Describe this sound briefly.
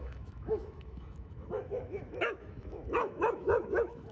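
A dog yapping in short, high barks, some single and some in quick runs of three or four.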